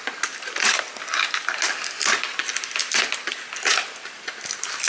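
Cardboard product box being pried open by hand: irregular sharp crackles and snaps of cardboard and packaging, about one a second.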